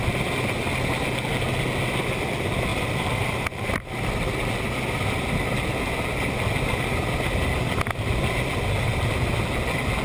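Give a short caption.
Steady roar of a D-class inshore lifeboat's outboard engine at speed, mixed with rushing wind and the rotors of an RAF Sea King helicopter hovering close overhead.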